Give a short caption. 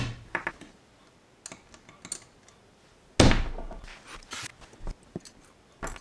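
Irregular sharp clicks and knocks of plastic LEGO pieces handled with steel tweezers on a hard tabletop: pieces set down, tapped and pressed together. There are about two dozen, scattered unevenly with short quiet gaps between them.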